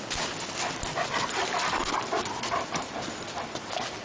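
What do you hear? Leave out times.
A German Shepherd dog moving through forest undergrowth.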